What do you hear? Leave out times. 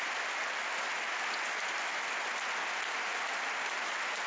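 Large stadium crowd applauding steadily, a dense unbroken sound of clapping.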